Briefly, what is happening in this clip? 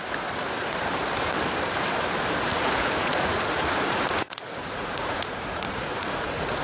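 Wood fire crackling and popping in an open pit.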